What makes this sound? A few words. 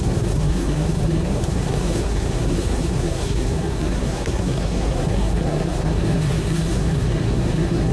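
engine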